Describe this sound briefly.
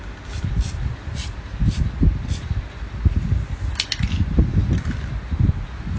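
Short hisses from an aerosol spray paint can, among scraping, tapping and rustling as the cans and the painted poster board are handled.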